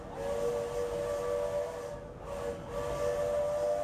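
Disneyland Railroad steam locomotive whistle blowing a chord of two steady tones in a series of long blasts, each lasting over a second with short gaps between them.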